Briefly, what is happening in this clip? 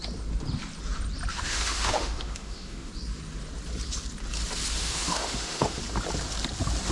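Water splashing and sloshing in several bursts, with a few sharp knocks, as a fish trap is handled in floodwater, over a steady low rumble.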